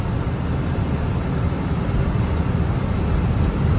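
Loaded goods truck driving along a highway: its engine and road noise make a steady low rumble.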